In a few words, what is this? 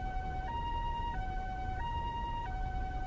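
ambulance siren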